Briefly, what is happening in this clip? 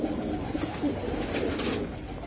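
A flock of domestic pigeons cooing without a break, many calls overlapping into a steady chorus. A few brief sharp noises cut through it.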